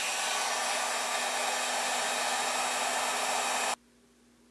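Heat gun blowing a steady rush of hot air with a faint motor hum, shrinking heat-shrink tubing over crimped thermistor wire joints. It cuts off suddenly about four seconds in.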